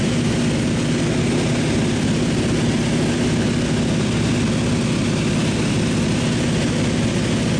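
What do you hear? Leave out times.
Seaplane's engine droning steadily in flight, heard from inside the cabin, with an even rush of airflow noise.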